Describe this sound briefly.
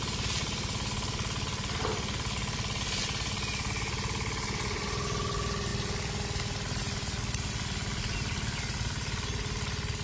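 Small electric motor driving a miniature rice thresher's roller, running steadily while rice stalks are held against it. Its tone dips slightly in pitch a couple of times, and a few light ticks come from grain and straw striking the machine.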